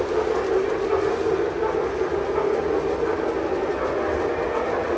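Lionel O-gauge model train rolling along its track, a steady even rumble of wheels and motor.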